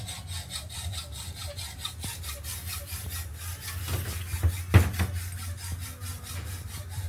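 Hacksaw cutting through steel rebar in quick, even back-and-forth strokes, with one sharp metallic knock about halfway through.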